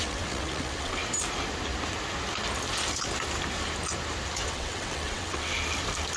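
Close-up eating sounds: chewing a mouthful of Jack in the Box Southwest salad, with scattered light clicks and crinkles from the fork and food packaging.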